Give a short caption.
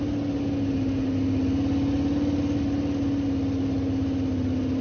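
Sand rail engine running under way, with tyres and wind.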